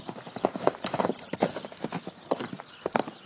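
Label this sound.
horse hooves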